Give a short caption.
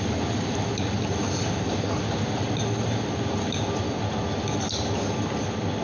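A spoon clicking and scraping against a plate a few times as food is scooped up, over a steady low background hum.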